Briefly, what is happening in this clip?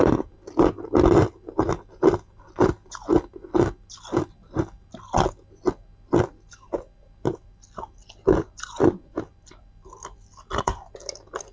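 Hard clear ice chunks being bitten and chewed close to the microphone.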